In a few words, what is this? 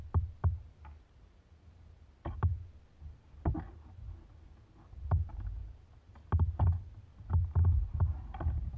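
kayak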